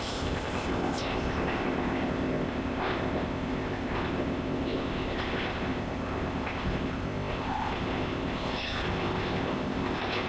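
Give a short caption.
Intermodal freight train's double-stack container cars and trailer-carrying flatcars rolling past, a loud steady rumble of steel wheels on rail with wheels clicking over the rail joints.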